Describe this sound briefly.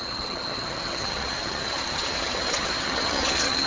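Insects calling in a steady high-pitched drone, over a broad rushing noise that grows gradually louder.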